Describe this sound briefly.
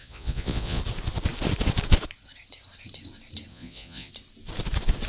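Soft makeup brushes stroked over the microphone.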